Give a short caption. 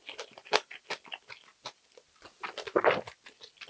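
Close-miked chewing of a mouthful of budae-jjigae: rapid wet, crunchy mouth clicks in long runs.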